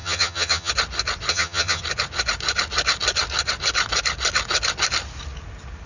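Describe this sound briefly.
Fast, repeated scraping of a hand-held stone blade along a strip of bamboo on a rock, stroke after stroke.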